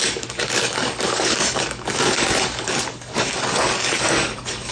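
Packaging crinkling and rustling in irregular bursts as clothes are pulled out and unwrapped.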